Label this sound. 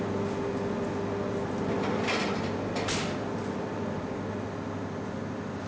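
ship machinery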